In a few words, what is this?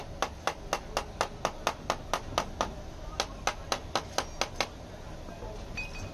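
radiator tapping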